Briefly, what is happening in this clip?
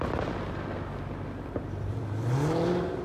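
A car engine revving repeatedly while the car spins donuts.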